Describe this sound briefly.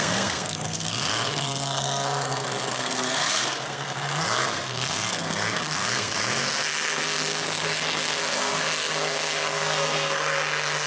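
An engine running, revved up and down several times between stretches of steady running.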